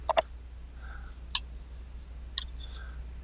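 Computer mouse clicking, about eight sharp clicks spread over the few seconds, several coming in quick pairs like double-clicks.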